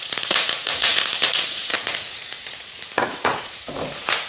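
Spring onion and peppers sizzling in hot oil in a wok over high heat, with sharp crackles and pops through the first two seconds. A few strokes of the wok utensil stirring the vegetables come a little after three seconds in.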